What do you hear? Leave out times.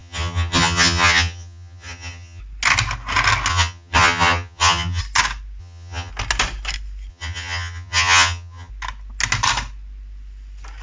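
Hard plastic toy parts of a toy police jeep and its trailer being handled, giving irregular bursts of clicking and rattling with short pauses.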